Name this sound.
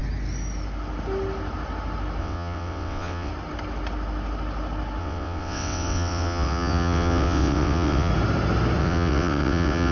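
train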